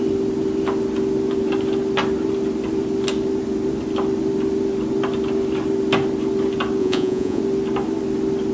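Light, irregular clicks, about one a second, of a plastic hook working rubber bands over the plastic pegs of a Rainbow Loom, over a steady low hum.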